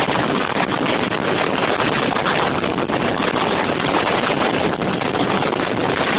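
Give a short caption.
Loud, steady rushing road and wind noise inside a car moving at speed, with wind blowing on the microphone.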